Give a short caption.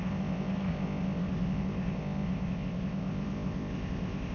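Vehicle engine running steadily while driving a dirt road, with road noise underneath.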